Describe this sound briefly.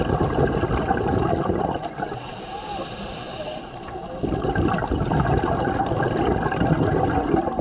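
Scuba regulator breathing heard underwater.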